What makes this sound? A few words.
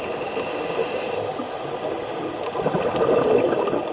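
scuba bubbles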